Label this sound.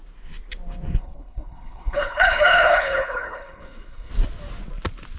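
animal call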